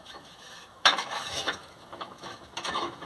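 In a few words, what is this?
screwdriving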